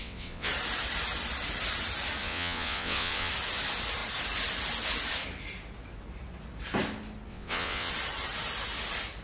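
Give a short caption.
Aerosol spray paint can spraying in three long hisses.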